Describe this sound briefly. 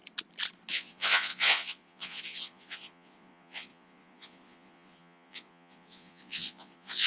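Foil wrapper of a Topps Finest trading-card pack crinkling in bursts of sharp crackles as it is torn open and the cards are pulled out.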